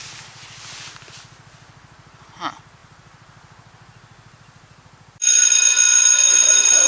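An electric school bell rings loudly, starting suddenly about five seconds in and lasting about two seconds, with voices starting under it. Before it there is only a faint low hum and one short chirp.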